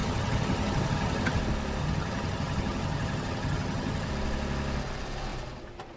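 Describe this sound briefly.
Nissan Serena e-POWER minivan humming steadily while running.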